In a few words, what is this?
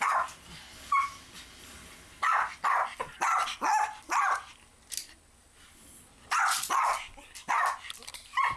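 dog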